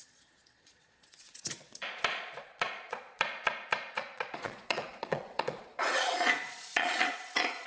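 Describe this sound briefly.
Chef's knife chopping garlic on a wooden cutting board in quick runs of knocks, with oil sizzling in a frying pan.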